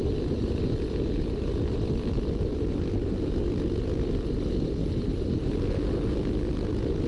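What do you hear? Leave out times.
Single-cylinder motorcycle engines running at speed under heavy wind rumble on the microphone.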